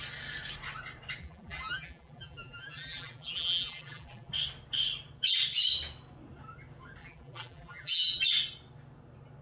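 Conure squawking: a string of short, harsh calls, the loudest coming in two pairs about five and a half and eight seconds in.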